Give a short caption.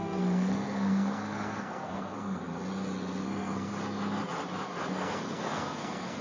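Heavy diesel tipper truck engine accelerating hard, its pitch climbing and dropping several times as it works up through the gears, with a faint rising whistle.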